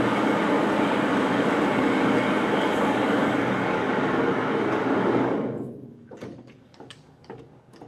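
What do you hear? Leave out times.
Metal lathe running with a four-jaw chuck spinning, taking a cut on a metal sleeve to bring it down to a press-fit size.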